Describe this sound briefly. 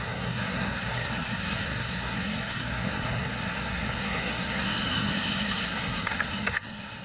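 John Deere 7230R tractor's six-cylinder diesel engine running steadily under load while pulling a Väderstad Rapid seed drill.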